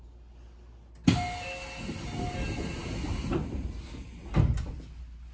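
A train's sliding passenger doors closing: a sudden rush of air with short beeping tones sounding twice, then a thud as the doors shut about four and a half seconds in.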